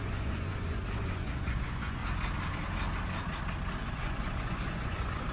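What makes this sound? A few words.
truck engine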